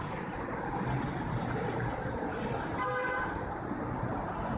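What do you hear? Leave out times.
R160B subway train with Siemens propulsion at a station stop. There is a brief chime.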